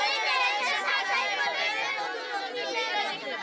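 A group of children calling out together, many voices overlapping at once, loud and unbroken, cutting off just at the end.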